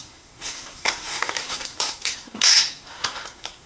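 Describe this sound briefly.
Small plastic storage boxes being handled and latched shut: a string of sharp plastic clicks and rattles.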